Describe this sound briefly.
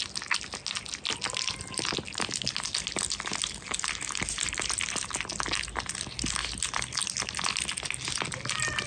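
Several Devon Rex kittens eating wet cat food off a plate.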